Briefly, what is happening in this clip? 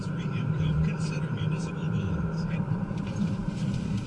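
Steady low engine and road noise inside the cabin of a car being driven.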